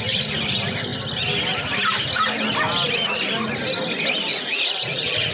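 Many caged small birds calling at once, a dense chatter of short rising and falling chirps, with people's voices underneath.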